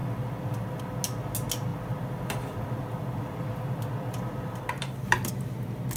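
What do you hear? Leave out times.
Kitchen handling sounds: scattered light clinks and knocks of utensils, a wire strainer and dishes.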